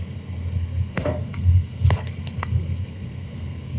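A few sharp clicks and light taps on a tablet computer as it is written on and worked. The loudest click comes about a second in and another about two seconds in, with softer ones between them, over a low steady hum.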